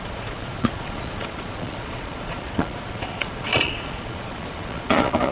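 A few faint clicks and taps of small plastic model-kit parts being handled, spaced a second or so apart, with a louder clatter near the end.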